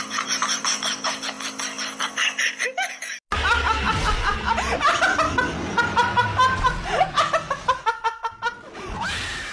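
A young woman laughing hard in quick, high-pitched bursts, starting about three seconds in. Before that comes a rapid run of high-pitched pulses that cuts off abruptly.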